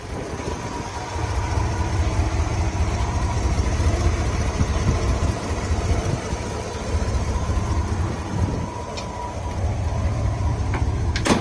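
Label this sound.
truck engine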